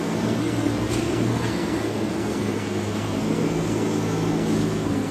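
Forklift engine running steadily, its pitch shifting in small steps as it works, with a single faint click about a second in.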